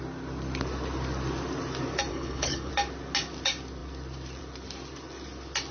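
Chopped garlic sizzling in hot oil in a stainless steel pot while a metal spatula stirs it, clinking and scraping against the pot about seven times in the middle and near the end. A low steady hum runs underneath.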